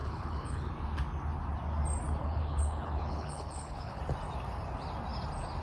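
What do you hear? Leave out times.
Garden ambience: small birds chirping now and then over a steady low rumble.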